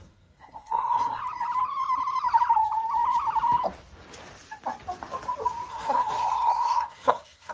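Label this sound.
chicken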